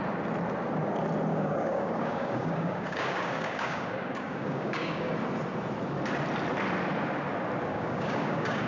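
Skateboard wheels rolling on a concrete floor, broken by a string of sharp clacks and thuds of boards hitting the concrete: one just at the start, several between about three and six seconds in, and two near the end. Each knock echoes in a large concrete hall.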